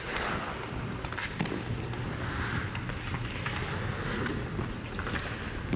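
Ice hockey skate blades scraping and carving across the ice in repeated strides, with scattered sharp clicks of the stick on the puck and a steady low rumble on the head-mounted microphone.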